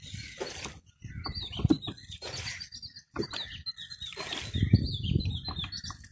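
Birds calling in runs of short, quickly repeated high chirps, each falling in pitch, with scattered low thuds and splashy noise between them.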